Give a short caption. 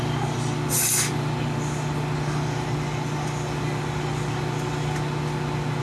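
Microwave oven running on a short heating cycle.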